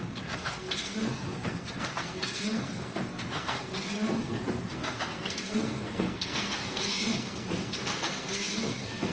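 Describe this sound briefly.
A 3–6 mm wire mesh resistance welding machine running through its cycle.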